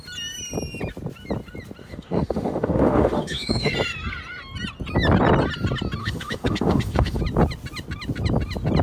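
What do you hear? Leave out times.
Herring gulls calling over and over, short harsh pitched calls.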